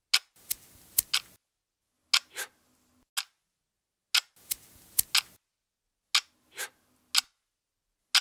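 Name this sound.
clock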